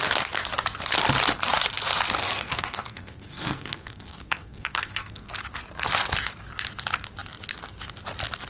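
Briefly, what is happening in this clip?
Clear cellophane candy bag crinkling in the hands as its gathered neck is handled and tied with a ribbon.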